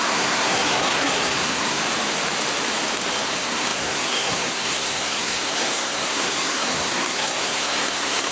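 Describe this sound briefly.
Small hailstones pelting wet asphalt and pavement.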